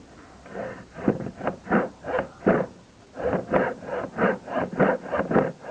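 A hacksaw blade held in a door hinge sawing through an MDF strip by hand, in rasping back-and-forth strokes of about two to three a second. The strokes start about half a second in and pause briefly around the middle.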